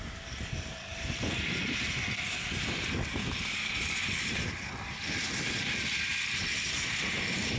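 A motor vehicle's engine running, with wind buffeting the microphone in gusts.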